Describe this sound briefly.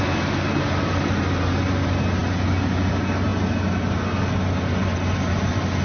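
Large Liebherr crawler excavator's diesel engine running steadily with a deep, even drone.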